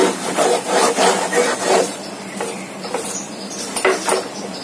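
Wooden spatula scraping and pushing a thick milk-powder kova dough around a nonstick pan in repeated strokes, louder in the first two seconds. The mixture has been cooked down to a soft lump, nearly done. A single sharp tap about four seconds in.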